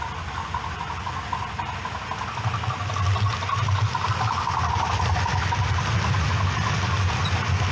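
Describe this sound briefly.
OO gauge model train running past close by.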